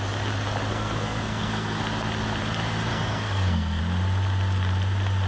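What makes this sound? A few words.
vehicle engine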